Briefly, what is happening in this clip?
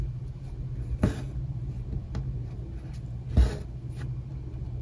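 Hand cross-stitching: needle and embroidery floss drawn through 25-count Lugana evenweave fabric.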